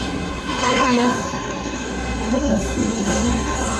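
A vehicle horn honks once, a single steady note lasting about half a second, about a second in.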